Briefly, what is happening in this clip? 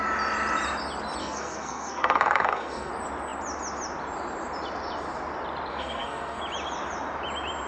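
Many small birds chirping and singing over a steady background hiss.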